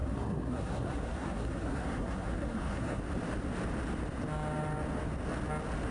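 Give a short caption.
Tugboat's engine running steadily underway, a constant low rumble.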